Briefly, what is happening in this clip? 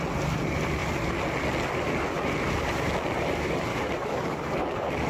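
Motorcycle engine running at a steady road speed, with wind rushing over the microphone.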